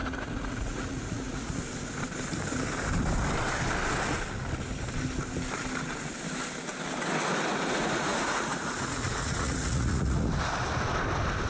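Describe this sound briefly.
Skis scraping and hissing over packed snow, swelling and fading in repeated surges as the skier turns, with wind rushing over the camera microphone.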